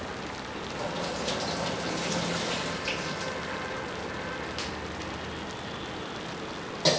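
Chicken and par-boiled rice layered in a pan on the stove, sizzling steadily. A small click comes about four and a half seconds in, and a louder utensil knock against the pan near the end.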